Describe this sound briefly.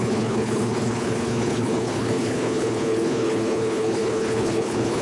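Cable-laying ship's machinery running below decks: a steady, loud drone with several constant hum tones layered in it.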